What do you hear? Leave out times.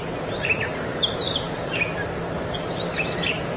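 Wild birds chirping and singing, many short high calls one after another.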